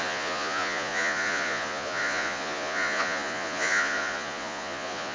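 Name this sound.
crow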